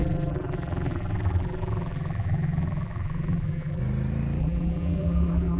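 Sport motorcycle with an Ixil aftermarket exhaust pulling away and accelerating. Its engine note climbs at the start and again steadily through the last few seconds.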